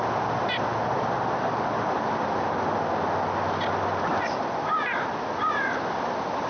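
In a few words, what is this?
nuthatch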